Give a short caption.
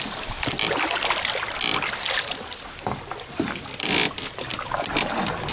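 Canoe paddling: the paddle dips and pulls through the water in uneven splashy strokes, with drips and a few sharp knocks and low thuds.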